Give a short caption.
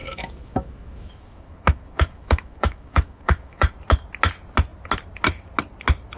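Hatchet chopping into a split stick of wood, shaving kindling curls from it.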